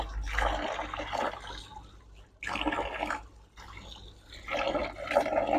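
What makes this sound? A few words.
running water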